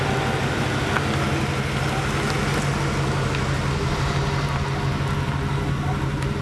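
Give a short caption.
Lifted 1990s Ford F-250 pickup's engine idling steadily at an even pitch as the truck reverses slowly.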